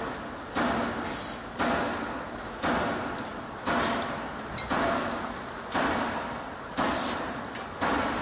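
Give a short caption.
Fully automatic multi-station hydraulic deep-drawing press for pots cycling.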